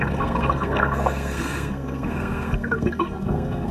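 Underwater water sound: streams of rising bubbles and a low rush of water, with scattered faint crackles and a short hissing rush about a second in.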